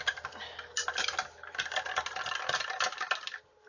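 Small hand-cranked die-cutting machine being cranked, its handle and rollers giving a rapid clicking clatter that stops shortly before the end. The machine is straining on a die sandwich that turns out to be too big for it.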